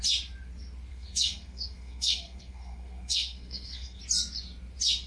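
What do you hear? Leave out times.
Eurasian tree sparrows chirping.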